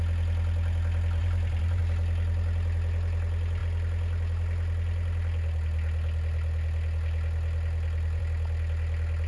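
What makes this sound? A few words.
engine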